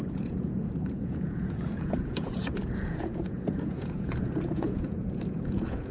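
Wind rumbling on the microphone and water slapping against a fishing kayak's hull, with scattered small clicks and taps from hands handling fishing tackle and a plastic bait tub.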